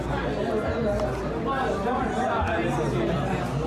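Chatter of several voices talking in a busy dining room, with no single clear speaker.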